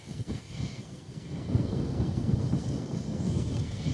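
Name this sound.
bird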